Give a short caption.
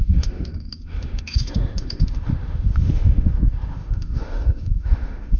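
A rock climber breathing hard while climbing, with metal climbing gear clinking in short bursts over a fluctuating low rumble of wind and rubbing on the GoPro microphone.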